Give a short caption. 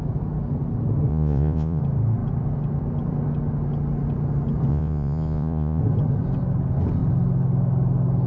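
Nissan Z sports car's engine and road noise heard from inside the car while driving, a steady low drone.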